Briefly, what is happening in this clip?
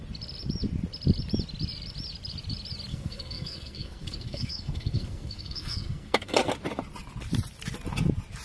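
A small bird chirping in quick repeated phrases of short high notes, over uneven low bumps from hands handling peppers on a metal steamer tray.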